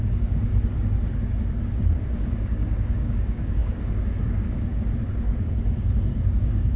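Steady low rumble of a steamship under way, with water rushing in its wake.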